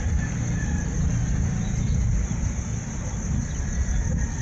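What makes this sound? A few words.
rooster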